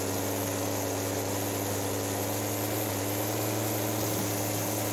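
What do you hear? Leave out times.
Stihl FS90 string trimmer's small 4-MIX four-stroke engine running at high speed while its line cuts grass.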